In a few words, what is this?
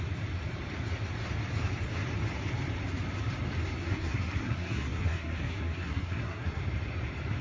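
freight train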